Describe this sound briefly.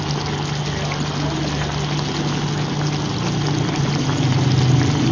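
Chicken simmering in curry sauce in a wok: a steady soft bubbling over a low hum.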